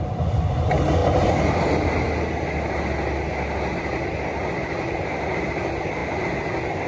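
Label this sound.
passenger train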